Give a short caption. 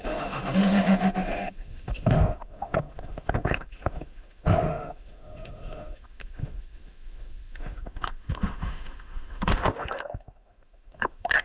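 Underwater sound picked up by a speargun-mounted camera: gurgling water noise with irregular clicks, knocks and thumps from handling the gun and line.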